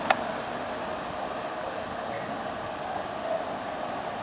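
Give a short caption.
Steady mechanical drone of machinery running.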